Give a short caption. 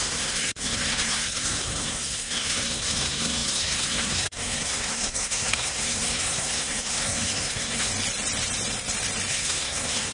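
Bone-in steak frying in hot butter and oil in a cast-iron skillet: a loud, steady sizzling hiss that cuts out for an instant a few times.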